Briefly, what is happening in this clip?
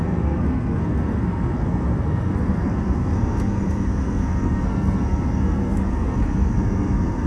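Boeing 737-800's CFM56-7B turbofan engines heard from inside the cabin, running steadily.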